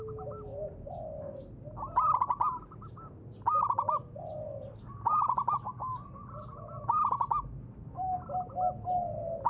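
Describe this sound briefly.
Local zebra dove (perkutut) cooing.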